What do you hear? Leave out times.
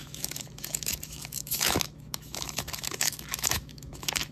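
A wax-paper-style trading card pack wrapper being torn open and crinkled by hand. A few small clicks come first.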